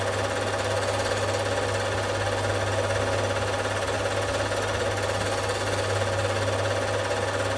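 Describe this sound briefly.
Film projector running steadily, the even mechanical clatter of its shutter and film transport.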